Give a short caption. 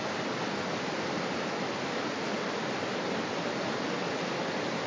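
Spring-fed river water rushing and cascading over boulders in small rapids, a steady, even rush with no breaks.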